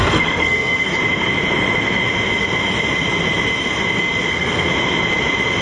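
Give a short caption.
F-16 fighter jet taxiing, its turbofan engine giving a steady high-pitched whine over a rushing jet noise.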